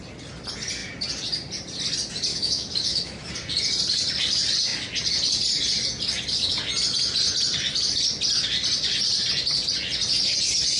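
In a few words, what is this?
cockatoo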